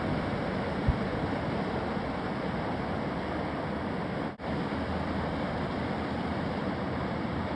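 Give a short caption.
Rushing whitewater of a river rapid.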